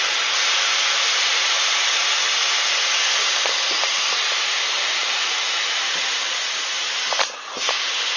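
Steady hiss of steam from a Southern Railway U-class steam locomotive as the train moves off, with no exhaust beats heard. A small click comes about three and a half seconds in, and a brief muffled dip with a knock about seven and a half seconds in.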